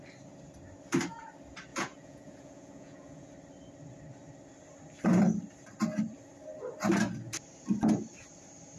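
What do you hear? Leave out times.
Hollow concrete blocks being set down into a metal wheelbarrow and onto one another.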